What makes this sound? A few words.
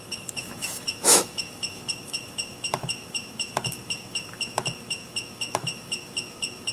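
gimbal motor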